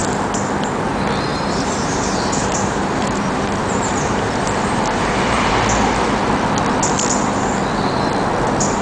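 Steady outdoor background hiss with scattered faint, high-pitched ticks and small chirps, a cluster of sharper clicks about seven seconds in.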